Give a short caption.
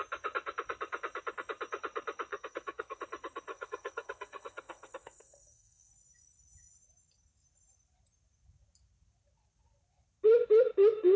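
Recorded coucal calls playing from a bird-trapping speaker.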